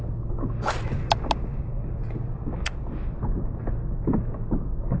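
A few sharp clicks and taps of fishing gear being handled on a kayak, over a steady low rumble.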